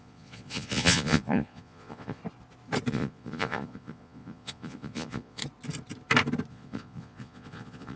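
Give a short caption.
Handling noise from a metal avionics chassis being taken apart.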